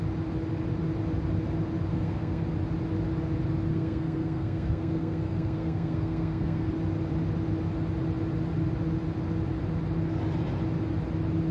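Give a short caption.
Steady low drone of a large ship's engines and machinery.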